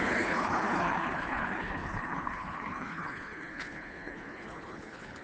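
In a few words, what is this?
wind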